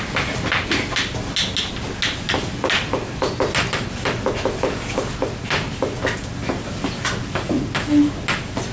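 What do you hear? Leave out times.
Chalk writing on a chalkboard.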